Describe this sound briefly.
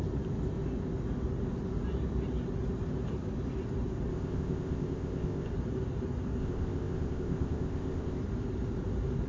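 Steady cabin noise inside an Airbus A321neo in flight: the drone of its Pratt & Whitney PW1100G geared turbofan engines and the rush of air past the fuselage, with a constant low hum and no change in level.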